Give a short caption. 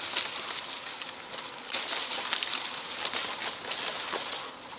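Scissors snipping through the stems of small green citrus fruit as they are picked from the tree.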